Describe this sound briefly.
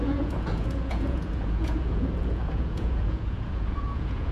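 Hyundai R300LC excavator's diesel engine running steadily under load as the boom and bucket swing.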